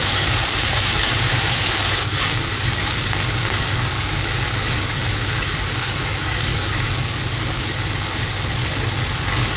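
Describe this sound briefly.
Butter sizzling in a stainless steel pan with paneer cubes.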